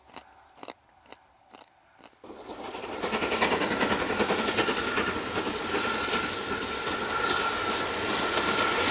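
A steam locomotive and its carriages running past on the rails, coming in about two and a half seconds in after a few faint clicks and building to a loud steady rush of exhaust and wheels, with a thin high tone running through it.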